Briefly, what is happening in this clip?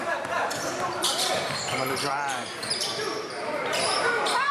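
Basketball dribbled on a hardwood gym floor during play, with voices of players and onlookers echoing around a large gymnasium.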